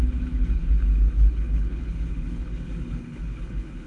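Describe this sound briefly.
A vehicle running along a street, with its engine note rising and falling now and then under a heavy rumble of wind on the microphone.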